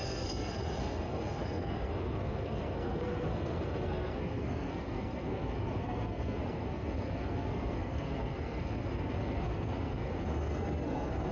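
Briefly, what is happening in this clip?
Trains running on an elevated railway.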